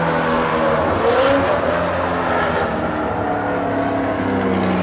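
V12 engine of the 1985 Bathurst-winning Jaguar XJS racing car running hard at speed. Its note falls and rises several times through the lap.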